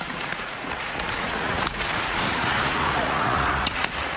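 Hockey skates carving and scraping across the ice at speed, with a low rumble of moving air on the helmet camera's microphone. A couple of sharp clacks, about two and four seconds in.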